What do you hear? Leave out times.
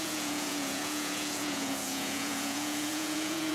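Massey Ferguson light pro stock pulling tractor's turbocharged diesel engine running at full throttle under load as it drags the sled, its pitch wavering slightly.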